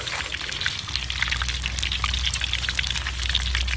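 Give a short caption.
Fish frying in hot oil in a wok.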